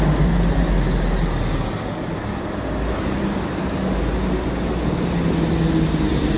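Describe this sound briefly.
Road traffic running past on a city street: a loud, steady rush with a low engine hum.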